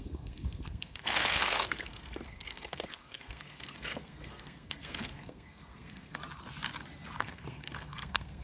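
A cat chewing food from a bowl: faint, scattered crunching clicks. A short, louder rustling noise comes about a second in.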